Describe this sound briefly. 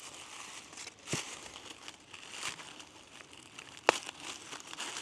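Crinkly rustling and crunching of dry material being handled or stepped on.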